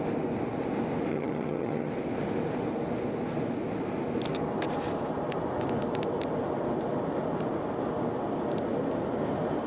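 Steady road and wind noise inside a Lexus cabin cruising at highway speed, with a few light clicks about halfway through.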